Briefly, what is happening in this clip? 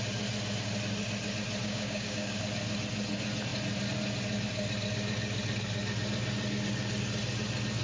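A 1972 Chevrolet pickup truck's engine idling steadily at a low, even pitch.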